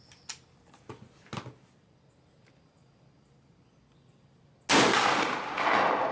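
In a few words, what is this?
shotgun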